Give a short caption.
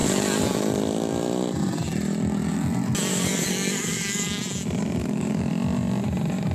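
Several dirt-track racing motorcycles running on the circuit, their engines revving up and down as they ride past.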